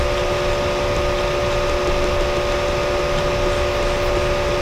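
Steady background hiss of the recording with a constant hum of a few steady tones underneath. It is the noise floor of the microphone and recording setup, heard during a pause in the speech.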